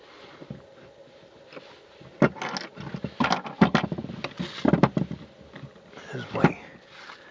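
Knocks and clatter from a USB microscope on its metal stand being handled and shifted on a wooden bench, irregular and loudest in the middle of the stretch. A faint steady hum sits underneath.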